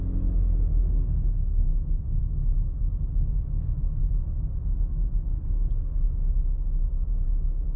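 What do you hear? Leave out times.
Low rumble of a car's engine and tyres heard inside the cabin while driving.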